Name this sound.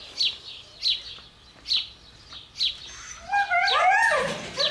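husky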